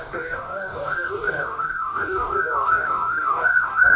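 Emergency vehicle siren in a fast up-and-down yelp, about three to four sweeps a second, slowly growing louder.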